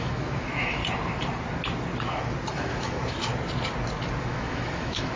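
Eating sounds: about a dozen small, sharp clicks scattered through, from chopsticks working in an earthenware pot and from chewing, with the sharpest near the end, over a steady low hum.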